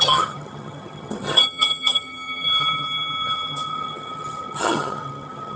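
A bell chimes once about one and a half seconds in and rings on, fading away over about four seconds. It is the round timer's bell, signalling the end of a round.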